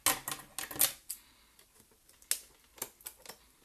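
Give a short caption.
Cardboard toy box with a clear plastic window being pulled open and handled: irregular crackles, clicks and taps of card and plastic.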